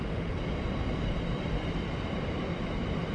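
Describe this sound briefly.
Class 66 diesel locomotive hauling a freight train past, its engine running with a steady low drone.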